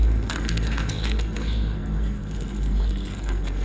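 A cat eating dry kibble from a plastic plate: a cluster of sharp crunches and clicks in the first second, then sparser ones, over a steady low rumble.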